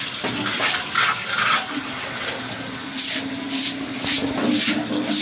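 Grass broom swishing water across a wet concrete floor in strokes about twice a second, starting about halfway through, over water running from a tap pipe.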